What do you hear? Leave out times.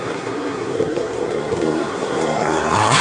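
Petrol strimmer engine cutting at full throttle.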